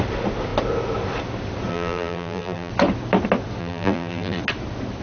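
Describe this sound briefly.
Irregular sharp clicks and taps, scattered and uneven like typing, over a low steady background.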